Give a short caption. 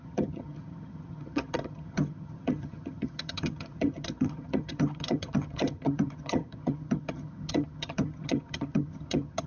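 Hand ratchet with a 10 mm socket clicking in quick runs with short pauses, as small bolts are tightened.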